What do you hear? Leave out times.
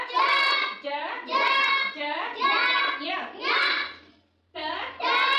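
A class of children chanting Hindi conjunct letters aloud in unison, one syllable after another in a steady rhythm, following the teacher's pointing.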